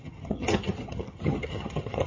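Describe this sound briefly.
Small cardboard mug box being handled and its flaps pulled open.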